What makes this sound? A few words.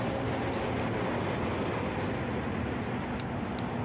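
traffic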